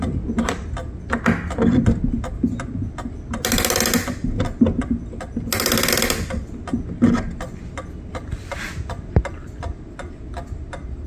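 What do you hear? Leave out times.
8-day cuckoo mantel clock with a combined mainspring-and-fusee movement, ticking steadily.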